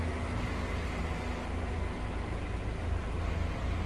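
Holden Commodore ZB's 2.0-litre turbo petrol four-cylinder engine idling steadily, a constant low hum.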